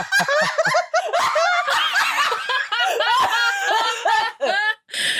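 Several people laughing together, their laughs overlapping, with a short break about four and a half seconds in.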